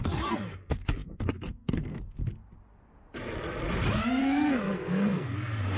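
FPV quadcopter's brushless motors whining, pitch gliding up and down with throttle. Around a second in the whine breaks into a run of sharp knocks and scraping and drops nearly out; a little over three seconds in the motors spool back up and keep rising and falling.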